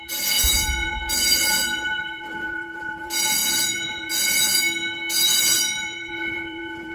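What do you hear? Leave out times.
Edwards 439-10AWC fire alarm bells ringing continuously during a fire alarm test, a steady clangorous ring with several pitches. Frequent short rustling bursts come from the phone being carried, heard over the ring.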